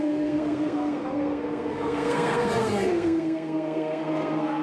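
Classic superbike racing motorcycles passing at racing speed. One engine note falls sharply in pitch as a bike goes by between two and three seconds in, over the steady lower note of one that passed just before.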